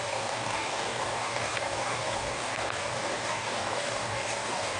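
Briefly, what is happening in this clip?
Air from a rigid airline bubbling steadily into a small seawater kreisel bowl, with a low steady hum underneath.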